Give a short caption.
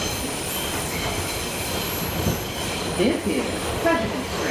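R142 subway car running between stations, heard from inside the car: a steady rumble of wheels on rail.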